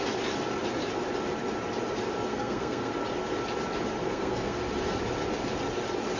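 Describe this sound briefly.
Water hissing from a hose onto a metal wire dog crate and concrete, over a steady machine hum.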